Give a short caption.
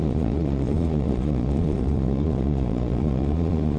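Airbus A319's jet engines at takeoff thrust heard from inside the cabin over the wing.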